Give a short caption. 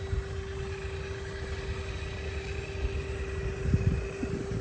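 RC rock crawler's electric motor giving a steady whine as the truck creeps over rock.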